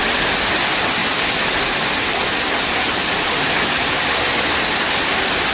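Heavy rain falling steadily, an even hiss of rain on the ground and leaves, with one brief tick just after the start.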